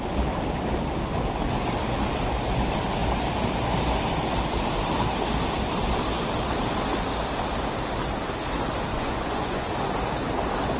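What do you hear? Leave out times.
Mountain stream rushing over rocks and small cascades: a steady whitewater rush.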